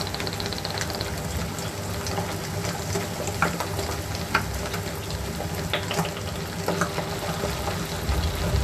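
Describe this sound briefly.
Eggs frying in oil in a nonstick pan: a steady sizzle dotted with small pops and crackles.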